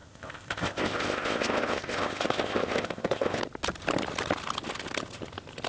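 Handling noise of wires and plastic: rustling, small clicks and scrapes as camera wiring and connectors are tucked into a riding mower's plastic dash housing and a backup-camera monitor is pressed into place. The rustling is densest during the first half.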